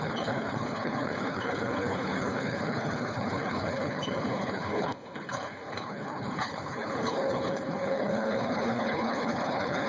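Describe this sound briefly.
Komatsu PC75UU-2 mini excavator's diesel engine running as the machine digs and moves, with scattered clanks.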